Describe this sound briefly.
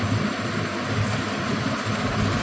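Steady background hiss with a faint low hum: room noise with no distinct event.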